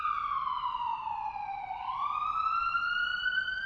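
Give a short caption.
Emergency vehicle siren in a slow wail.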